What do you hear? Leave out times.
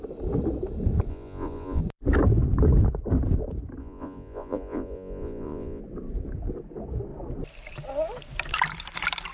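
Water sounds picked up by an action camera while snorkelling: dull underwater thumps and bubbling.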